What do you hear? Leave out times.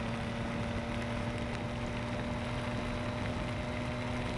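Motorcycle engine running at a steady highway cruise, its pitch drifting gently up and down, over a constant rush of wind and wet-road noise in the rain.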